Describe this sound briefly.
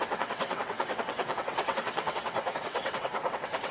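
Narrow-gauge steam locomotive working a train uphill.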